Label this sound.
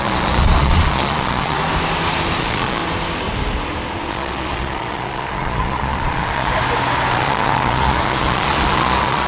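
jet engine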